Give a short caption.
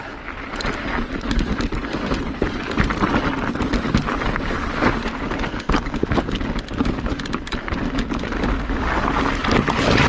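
Mountain bike riding on a rocky dirt trail: tyres rolling and crunching over dirt and rock, with the rider breathing hard on the climb.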